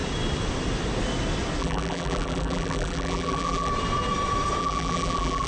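Metro train running in the station: a steady rumble, joined about three and a half seconds in by a steady high whine.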